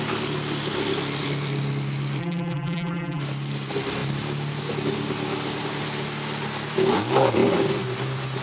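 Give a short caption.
Ferrari V8 sports cars and other cars rolling slowly past at low speed, engines running with light blips of the throttle.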